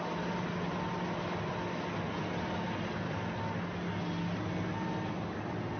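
Crawler crane's diesel engine running loud and steady as the machine drives on its tracks up onto a lowbed trailer, with a constant low drone under a dense mechanical noise.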